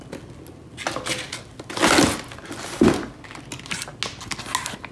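Plastic vacuum-seal packaging on frozen fish portions crinkling as the packages are handled, loudest about two seconds in. A sharp knock comes about three seconds in, followed by a few short clicks.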